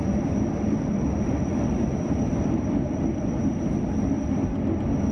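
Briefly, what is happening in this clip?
Steady running noise of a moving train heard from inside the passenger carriage: an even rumble of wheels on track, with a thin high tone held steady above it.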